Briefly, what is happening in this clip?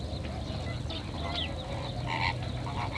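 Waterbirds on the lake calling: many short calls from several birds, overlapping and irregular, over a low steady rumble.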